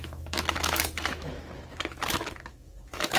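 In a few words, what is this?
plastic bag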